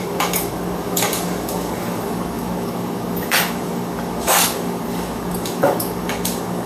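A boxer puppy and an adult boxer play-biting: scattered short snaps and wet mouth smacks, the loudest two around the middle, over a steady low hum.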